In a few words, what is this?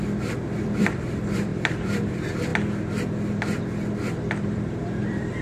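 diesel engine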